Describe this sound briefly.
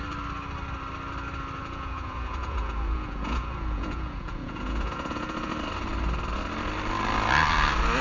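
Off-road vehicle engine running under way, revving up hard a few times and holding a steadier, slowly falling note in between, with wind rumbling on the microphone.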